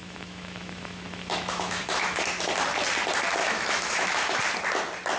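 Audience applause, many hands clapping, starting about one and a half seconds in and growing louder, over a low steady hum.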